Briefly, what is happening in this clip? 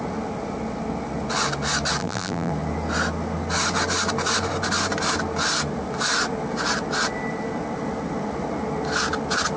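Large flat bristle brush scrubbing oil paint onto a textured canvas.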